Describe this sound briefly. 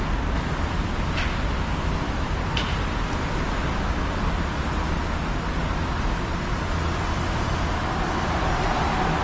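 Steady rumble of city road traffic, with a few faint ticks.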